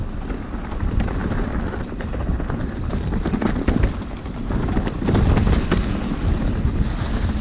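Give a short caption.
Wind buffeting the microphone over the continuous rumble and rattle of an Orbea Occam mountain bike rolling down a leaf-covered dirt singletrack.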